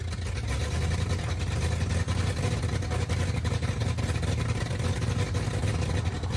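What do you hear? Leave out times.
1939 Ford truck's flathead V8 running, its revs rising and falling at times as the truck is worked in gear against a rear brake drum that is locked solid, so it won't move under its own power.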